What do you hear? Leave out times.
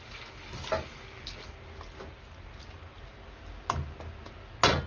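A spoon stirring and scraping chicken curry in a stainless steel pan.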